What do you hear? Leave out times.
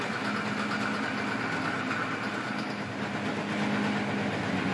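Cordless drill driving a small hole saw, lubricated with chain oil, through the van's metal floor.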